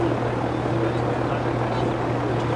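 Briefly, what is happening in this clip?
A steady low mechanical drone like a running engine, unchanging in level, with faint distant voices and shouts over it.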